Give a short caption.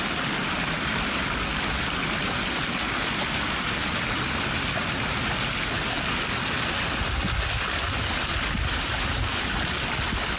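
Steady rushing of running water.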